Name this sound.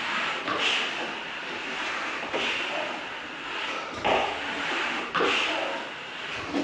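plastering trowel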